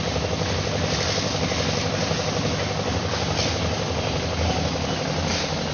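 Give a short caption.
Engine of construction machinery running steadily with an even, fast-pulsing drone, at a concrete pour. A few brief faint high rasps sound over it.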